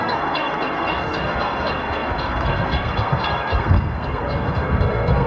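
Distant diesel locomotive air horn sounding a chord of several notes, starting about four and a half seconds in, over a steady rush of background noise.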